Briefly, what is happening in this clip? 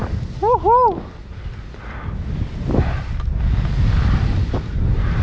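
Wind buffeting the microphone of a helmet camera on a fast ski descent, a steady low rumble.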